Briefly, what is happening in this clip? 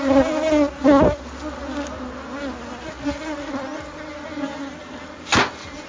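Africanized honey bees buzzing in a steady, wavering drone around an opened hive, the colony stirred up by the work. A few sharp knocks sound as the wooden hive boxes are handled.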